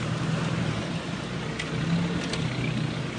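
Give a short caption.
A 4x4's engine running steadily at low revs, heard from inside the cabin as the vehicle crawls along a muddy track.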